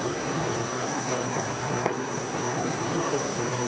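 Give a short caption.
Sandblaster nozzle blasting abrasive onto a glass panel, etching the bare glass around a liquid resist: a steady, unbroken hiss.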